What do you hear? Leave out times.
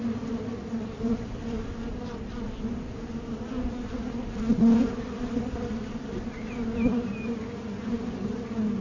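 A mass of honeybees buzzing: a steady, even-pitched hum of many wingbeats, with a few brief louder buzzes as single bees pass close.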